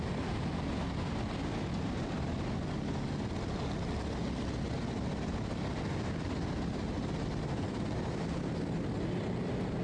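Steady rumble of city road traffic on the flyover over the river, an even continuous noise with no single vehicle standing out.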